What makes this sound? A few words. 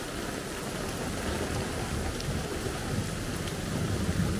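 rain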